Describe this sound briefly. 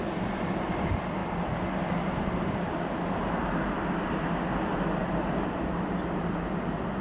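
Steady jet engine noise from an Airbus A350's Rolls-Royce Trent XWB engines as the airliner rolls out along the runway after landing.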